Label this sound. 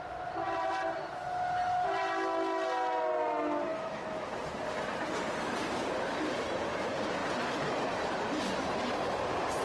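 freight train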